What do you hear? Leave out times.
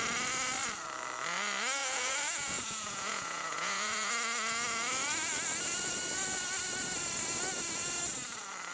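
HPI Trophy 3.5 1/8-scale nitro buggy's small two-stroke glow engine, heard close up from a camera mounted on the buggy. It revs up and down with the throttle as the buggy drives.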